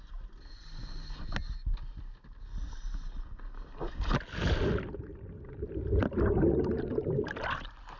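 Water splashing and gurgling as a scuba diver enters the sea, with a few sharp knocks and two louder rushes of water, about halfway through and again a couple of seconds later.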